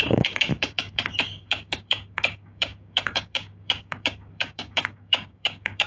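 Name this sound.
lorikeet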